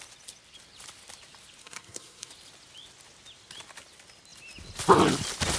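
Young animals padding over dry forest leaf litter, with scattered faint crackles and twig snaps and a few faint bird chirps. About five seconds in, a sudden loud scuffle as they scramble and tumble through the leaves.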